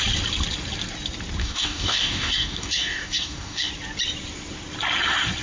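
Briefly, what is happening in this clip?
African bush elephants wading and drinking in a shallow waterhole: water splashing and trickling in two spells.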